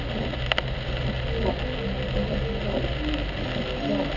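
Heavy rain on a moving car with tyre and road noise, heard from inside the cabin: a steady wash of noise over a low rumble that eases slightly about three seconds in, with one sharp click about two-thirds of a second in.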